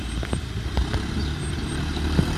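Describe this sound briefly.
John Deere farm tractor's diesel engine running steadily as it works a tilled field, growing gradually louder as the tractor approaches.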